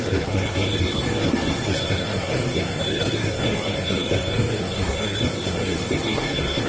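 A cast net being shaken out over a plastic sheet: a dense, steady patter and rustle of many small fish dropping and flapping on the plastic and in the mesh.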